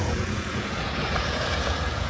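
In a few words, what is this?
motor scooter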